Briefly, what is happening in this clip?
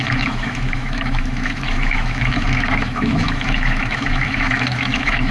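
Water splashing and rushing against a racing kayak as it is paddled, a steady wash of water noise.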